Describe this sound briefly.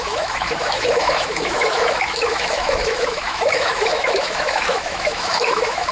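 Water pouring over a low concrete weir into a channel, a steady rushing splash.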